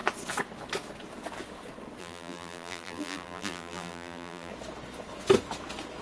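Sheets of printed paper being handled on a desk: irregular short rustles and crinkles as they are gathered and flexed by hand, with one louder sharp sound near the end.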